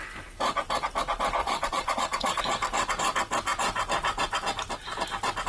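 Scratch-off lottery ticket being scraped, the coating rubbed away in rapid, even back-and-forth strokes. The scratching starts about half a second in and eases off near the end.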